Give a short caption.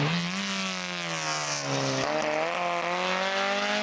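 Racing engines at high revs, the pitch climbing and dropping several times as they accelerate and brake through a cone slalom.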